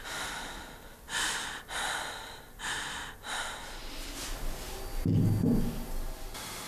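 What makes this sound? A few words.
breathing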